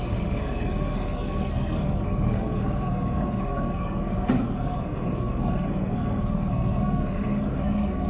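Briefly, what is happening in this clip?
A Keihan 2200 series electric train stands at the platform with a steady hum from its on-board machinery.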